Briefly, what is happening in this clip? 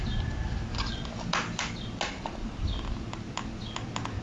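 Small plastic clicks and ticks from a car side-mirror housing being pried apart by hand.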